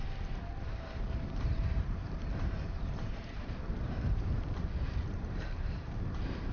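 Wind buffeting the microphone of a bike-mounted camera on a road bike riding at speed: a low rumble that keeps rising and falling.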